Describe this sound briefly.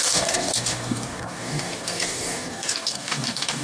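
A foil trading-card pack crinkles and crackles faintly as it is handled and torn open.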